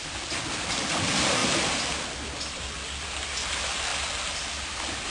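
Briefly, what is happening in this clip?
Small waves washing onto a rocky shore, with a steady low rumble beneath.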